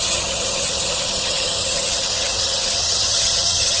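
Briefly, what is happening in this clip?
Airbrush spraying paint onto model railway rails.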